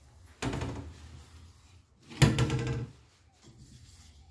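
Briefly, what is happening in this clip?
Wooden kitchen wall-cabinet doors being handled, opened and shut: a series of separate knocks and bumps with light rubbing between them.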